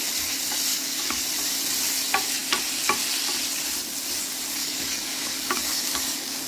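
Lardons, onions and chopped tomatoes sizzling in a frying pan, stirred with a wooden spatula. A steady frying hiss runs under about half a dozen light taps of the spatula against the pan.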